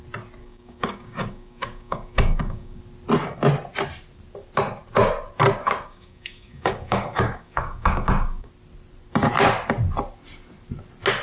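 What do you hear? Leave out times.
Cardboard jigsaw puzzle pieces being handled and pressed into place on a puzzle board: irregular clusters of small clicks, taps and scrapes with short pauses between.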